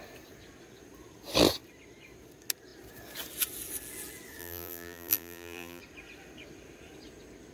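Casting noise from a rod and baitcasting reel: a loud brief burst of noise about a second in, then a few sharp clicks and a short high whir, over a steady outdoor background. The sound cuts out abruptly near the end.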